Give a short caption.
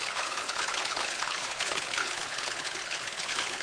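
Lego Great Ball Contraption modules running: many small plastic Lego balls clattering and rolling through motor-driven lifts, wheels and chutes, a dense continuous rattle of plastic clicks.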